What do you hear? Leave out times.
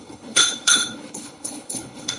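A metal spoon clinking sharply against a ceramic bowl several times as the last of the beaten egg is scraped out.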